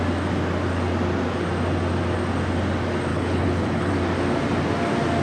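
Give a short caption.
Tri-Rail push-pull commuter train rolling slowly past the platform. Its bi-level coaches make a steady rolling noise over a constant low drone from the diesel locomotive pushing at the rear.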